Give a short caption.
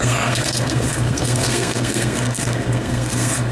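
Hands handling a sneaker: scattered rustling, crinkling and light clicks as the shoe is turned over.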